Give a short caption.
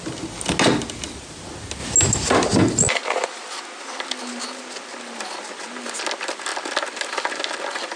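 Small plastic and metal clicks, taps and rustles of a hand-held RC crawler wheel being fitted back onto the hex of its brass portal housing and secured.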